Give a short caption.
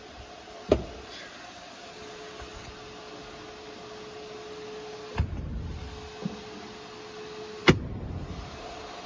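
Sharp knocks and clunks from handling the Jeep Wrangler's rear cargo floor panel and gate area.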